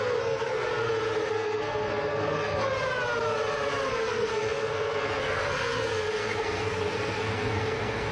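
Several racing motorcycles' engines at high revs passing along the track, their overlapping pitches sweeping down and up again and again.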